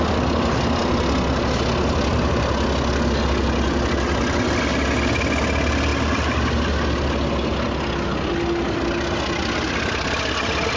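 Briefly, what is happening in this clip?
NSW 48 class diesel-electric locomotives running in multiple and working hard as they pass close by, their engines throbbing under load, with wheels clicking over the rail joints.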